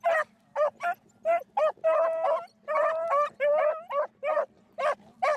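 Beagles giving tongue on a rabbit's scent trail: short, quick barks about two or three a second, broken by a couple of longer, drawn-out bawls in the middle.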